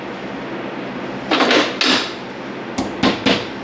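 Small steel parts clinking and knocking as a key is worked into the keyway of a sprocket on a gear motor's shaft: two short scraping clatters about one and a half to two seconds in, then three sharp clicks about a quarter second apart near the end.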